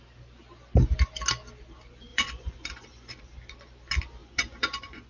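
Clicks and knocks of a glass whiskey bottle being capped and moved about on a tabletop beside a shot glass: a heavier thud about half a second in, then a scatter of lighter glassy ticks and taps.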